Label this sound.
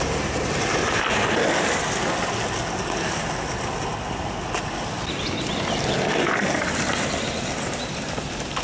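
longboard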